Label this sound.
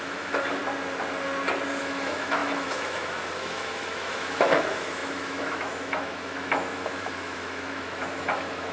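excavator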